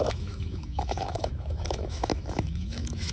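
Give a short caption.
Handling noise close to the microphone: a scatter of sharp clicks and taps.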